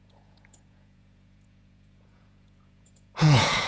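A man's loud sigh about three and a half seconds in: a breathy exhale whose pitch falls. It follows a pause with only a faint low hum.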